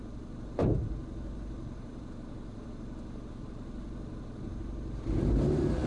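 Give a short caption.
Audi A1 1.4 TFSI twincharged four-cylinder petrol engine, stage 1 remapped and breathing through the stock exhaust, running on a dyno.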